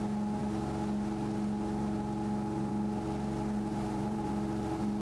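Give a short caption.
Engine running at a steady speed: a constant hum with an even rushing noise underneath.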